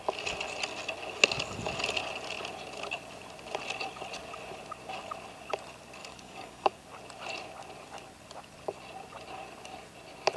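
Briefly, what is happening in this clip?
Red-legged partridges calling: short, sharp notes at irregular intervals, sometimes several close together.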